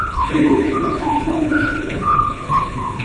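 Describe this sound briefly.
A person whistling a tune: a run of short held notes that step up and down.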